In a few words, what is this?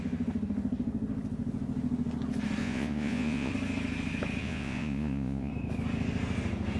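cat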